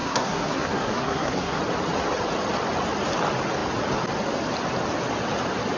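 River water rushing steadily, an even hiss of flowing water.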